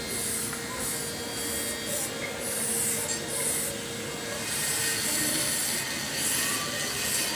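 Hand rubbing on a Honda Click's metal CVT pulley, a series of uneven scrubbing strokes as the pulley face is cleaned.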